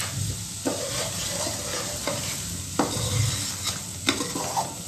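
Semolina roasting in hot ghee in a stainless steel karahi, giving a steady sizzle while a spoon stirs it. The spoon taps and scrapes against the pan about three times.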